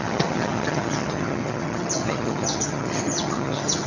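Small birds chirping: a quick run of short, high, falling notes in the second half, over a steady background hiss. A single sharp knock about half a second in.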